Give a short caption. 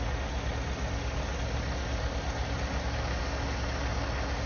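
Steady low rumble of a semi-truck's diesel engine and road noise heard inside the cab.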